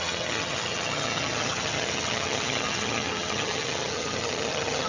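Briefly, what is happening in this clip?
Engines of tracked tractors running steadily as they work a flooded rice paddy.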